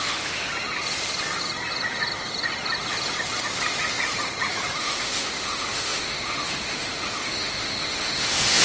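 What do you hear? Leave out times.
Forest ambience of birds chirping over a steady high insect trill, broken by bursts of leaves and branches rustling as a white-handed gibbon swings through the canopy.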